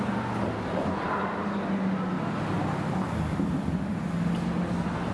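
Mercedes-AMG S65L's 6.0-litre twin-turbo V12 running steadily at low revs as the car drives slowly past and away, echoing in an underpass.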